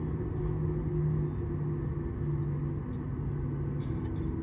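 Boeing 737-800 heard from inside the cabin while taxiing: a steady low rumble from its CFM56-7B engines at taxi power, with a low droning hum that shifts slightly in pitch.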